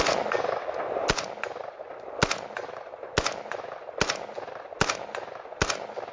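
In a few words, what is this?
rifle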